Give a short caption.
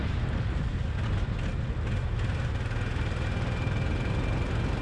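Go-kart engine running at speed, heard from the driver's seat and mixed with rushing wind noise on the microphone.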